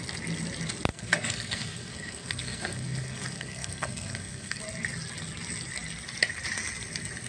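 Pork chops and beef tapa sizzling in an electric skillet with no oil, frying in their own juices. Metal tongs turning the meat give a few sharp clicks against the stainless pan, about a second in and again near the end.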